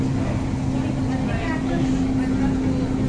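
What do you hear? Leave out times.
Restaurant ambience: a steady low hum with faint voices talking in the background.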